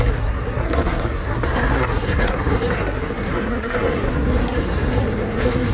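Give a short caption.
2019 Giant Trance E+ 2 electric mountain bike rolling fast down a dirt trail: a steady rush of tyre and wind noise with a low rumble, a faint steady hum underneath, and scattered knocks and rattles from the bike over bumps.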